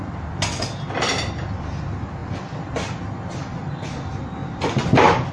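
A few short kitchen handling knocks and scrapes, the loudest about four and a half seconds in, over a faint steady background.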